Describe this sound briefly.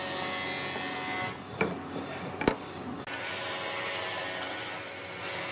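Hand work with wood on a bench: boards knocked and set down, with scraping and rubbing against the bench top. Scattered sharp knocks stand out from the rubbing.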